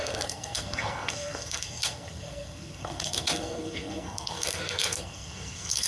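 Kitchen scissors snipping a green cheongyang chili pepper into pieces over a bowl of noodles: a string of short, sharp snips at irregular intervals, faint.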